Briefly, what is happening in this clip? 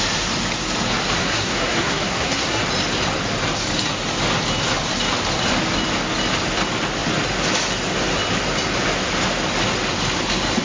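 Automatic multi-layer stator coil winding machine running, its spindle spinning to wind wire onto the coil forms, with a steady, loud mechanical noise from it and the surrounding winding machines.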